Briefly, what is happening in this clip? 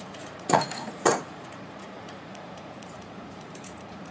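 Pieces of scrap metal from a dismantled window air conditioner (steel end plates with copper and aluminium bits) clinking and knocking irregularly as they are worked and handled.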